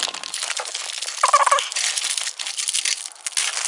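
Plastic packaging wrap rustling and crinkling as packed parts are handled, with a brief high squeak about one and a half seconds in.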